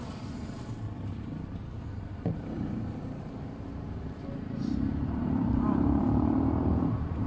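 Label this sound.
car engine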